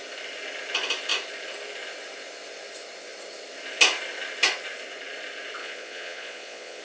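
Steady faint background hiss with a few short sharp clicks: a small cluster a little over half a second in and two louder single clicks about four and four and a half seconds in.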